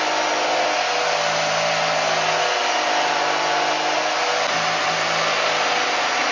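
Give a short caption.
Jigsaw running steadily, mounted upside down under a table as an improvised table saw.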